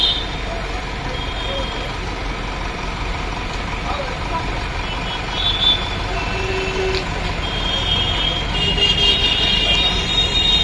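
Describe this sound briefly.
Road traffic running over a steady low rumble, with vehicle horns tooting briefly now and then.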